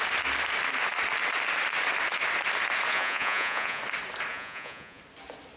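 Audience applauding, the clapping dying away over about four to five seconds.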